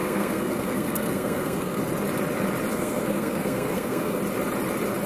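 Water-cooled Warpfive Stirling engine generator running steadily on a propane burner: an even hum and hiss with no distinct beats. It is turning its small DC generator under load, charging an iPod.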